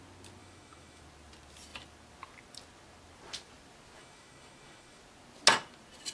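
Small scattered clicks and taps from handling a tiny surface-mount capacitor and tweezers on a work mat, with one sharp, louder click near the end.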